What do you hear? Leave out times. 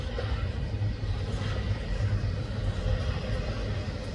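Double-stack container well cars rolling past close by: a loud, steady low rumble of steel wheels on rail.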